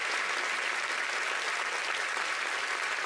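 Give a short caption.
A large audience applauding, dense steady clapping that swells in at once as the last acoustic guitar chord dies away.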